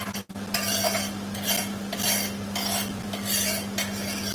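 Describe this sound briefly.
Kitchen knife cutting on a marble cutting board.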